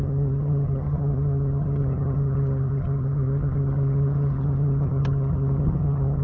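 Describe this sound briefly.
A motor running at a steady, unchanging pitch.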